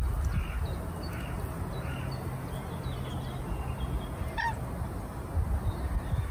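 Low rumble of wind on the microphone, with faint, high bird chirps repeating and one short pitched call about four and a half seconds in.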